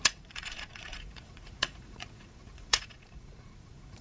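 Toy Hummer H2 police car being handled, its door worked by fingers: a handful of sharp plastic clicks, irregularly spaced, the loudest at the very start and just after, with light rustling in the first second or so.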